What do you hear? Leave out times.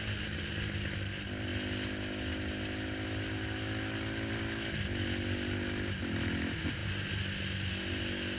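Dinli 450 quad's single-cylinder engine running under way.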